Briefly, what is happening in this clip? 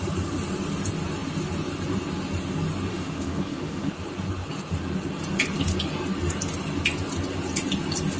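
Batter-coated pumpkin flowers sizzling as they deep-fry in hot mustard oil.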